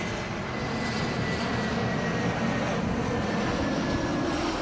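Jet engines of an AirAsia Airbus A320 landing: a steady roar with a faint high whine that slowly falls in pitch.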